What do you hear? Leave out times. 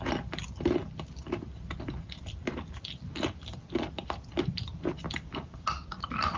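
Close-up biting and chewing of chunks of wet chalk coated in clay paste, an irregular run of many sharp wet clicks.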